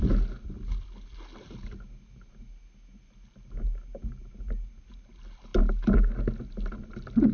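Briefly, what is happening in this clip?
A hooked flathead being fought in beside a fishing kayak.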